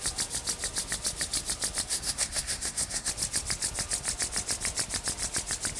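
Palms being rubbed briskly together, a fast, even swishing of skin on skin at about six strokes a second.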